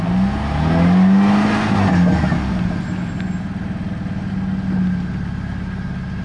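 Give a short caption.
Jeep engines running on a dirt trail, revving up and falling back several times as a Jeep climbs a loose hill.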